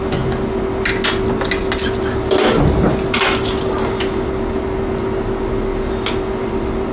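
Stainless steel cam-lock fittings and a wire hook clinking against each other and the steel bench while O-rings are picked out of the fittings. There are several short, scattered clinks, the loudest about two and a half seconds in, over a steady low hum.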